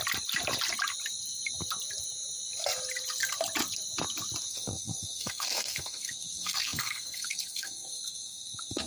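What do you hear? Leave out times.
Hands sloshing and squeezing pieces of meat in water in an aluminium bucket: irregular splashes and drips. Steady high insect chirping runs behind.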